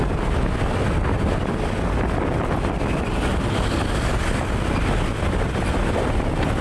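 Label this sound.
wind noise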